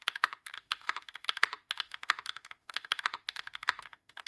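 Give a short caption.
Fast, continuous typing on a Square80 mechanical keyboard with lubed linear switches (Cream stems in Gateron Yellow milky housings) on a 4 mm aluminium plate, with GMK ABS keycaps and no sound dampening.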